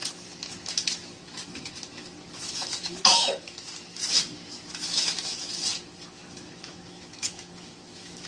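Paper envelopes being torn open and cards rustling in hands: a string of short tearing and crinkling sounds, with one louder sharp noise about two and a half seconds in.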